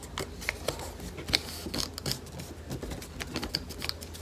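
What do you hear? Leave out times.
A sheet of origami paper being folded and creased by hand on a tabletop: irregular rustling and crinkling, with sharp scrapes and clicks as fingers press and run along the folds.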